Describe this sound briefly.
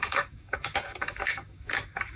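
Small stickers being peeled from a sticker sheet and pressed onto planner paper: irregular small clicks, taps and paper rustles.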